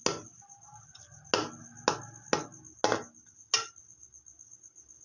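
A metal ladle clinking and scraping against a metal cooking pot, about six sharp knocks a second or so apart, as sliced onions are stirred in hot oil. A faint, steady, high pulsing chirp runs underneath.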